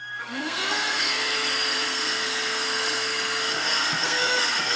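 Etenwolf Vortex S6 battery-powered inflator's high-volume pump starting up in deflate mode, sucking air. Its motor spins up over about a second, rising in pitch, then runs with a steady whirr and a high whine.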